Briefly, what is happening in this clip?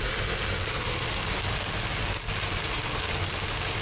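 Sauce of oyster sauce and chilli paste sizzling in a hot steel wok.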